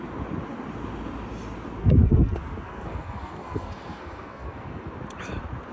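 Wind buffeting the microphone outdoors, a steady low rumble with one strong gust about two seconds in.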